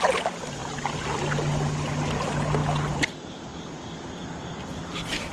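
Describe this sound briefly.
Steady rush of river water around a wading angler.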